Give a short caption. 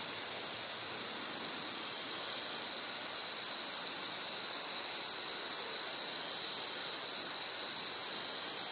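Steady chorus of crickets: a continuous, even, high-pitched trill.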